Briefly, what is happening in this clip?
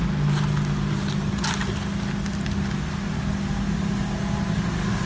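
A steady low mechanical hum, with a few light clicks scattered through it.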